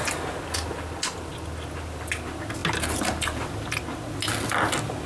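Mouth sounds of someone licking the cream filling off a chocolate sandwich biscuit and eating it: scattered short wet clicks and smacks, with one louder smack near the end.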